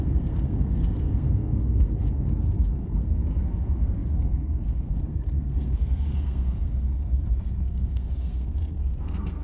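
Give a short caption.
Car driving on the road, heard from inside the cabin: a steady low rumble of engine and tyres.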